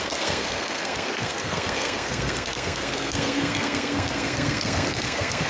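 Spring water running steadily out through a bamboo pipe, a continuous trickling splash with small drips.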